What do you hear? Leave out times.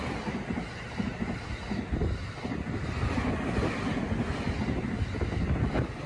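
A JR East electric commuter train running past close by, a steady rush of running noise with the wheels clattering over rail joints.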